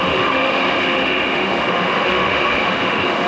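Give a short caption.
Harbour tug's diesel engines running steadily as it pushes against a container ship's hull: a continuous drone with several steady humming tones over a rushing noise.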